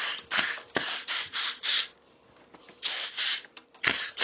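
Pneumatic air hammer fired in about ten short, hissing bursts, with a pause of about a second midway.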